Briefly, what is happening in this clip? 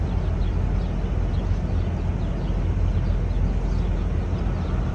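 Steady low rumble of idling diesel semi trucks.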